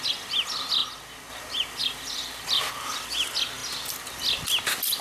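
Small birds chirping: short, repeated chirps, a couple each second, over steady outdoor background noise. A few sharp clicks come near the end.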